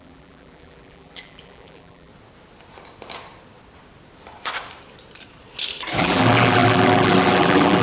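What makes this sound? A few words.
leaf blower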